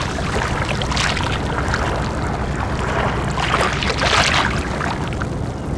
Ouistreham, France - Rocks, Ouistreham, France
Water along the rocks at Ouistreham, France
1 May 2016, 15:30